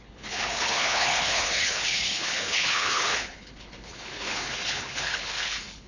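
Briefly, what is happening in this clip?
Clear protective plastic film being peeled off a new fridge's clear plastic door bin. Short crackles come first.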